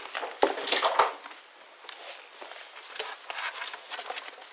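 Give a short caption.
Handling noise on a police body-worn camera's microphone: irregular knocks, taps and rustling as the wearer moves and handles objects.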